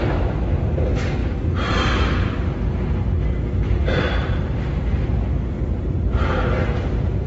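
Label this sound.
breathing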